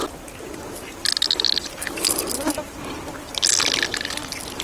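A small asp being unhooked with pliers: short bursts of scraping and clicking as the pliers work the lure out of the fish's mouth, about a second in, again near two seconds, and near four seconds.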